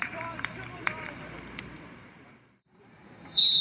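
Referee's whistle blown in one long, loud, steady blast starting about three and a half seconds in, signalling the kickoff. Before it, faint voices and a few sharp clicks.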